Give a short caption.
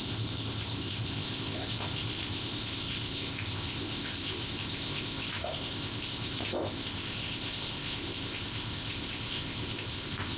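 Sliced onion rings sizzling in hot oil and melting butter in a frying pan: a steady frying hiss.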